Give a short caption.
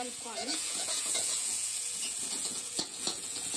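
Noodles stir-frying in a kadai: a steady sizzle, with a metal spatula scraping, clicking and knocking against the pan as it tosses them.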